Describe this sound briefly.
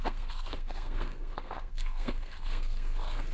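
Close-miked biting and chewing of soft freezer frost: a fast, irregular run of crisp crunches.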